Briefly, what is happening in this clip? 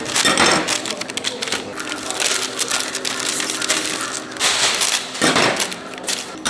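Kitchen handling sounds: metal baking molds and steel trays clinking and clattering in a string of sharp knocks, with paper bags rustling, over a steady low hum.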